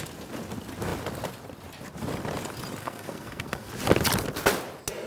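Lump charcoal pouring from a paper bag into a metal chimney starter, the chunks clattering and rattling against the steel, with two sharper knocks near the end.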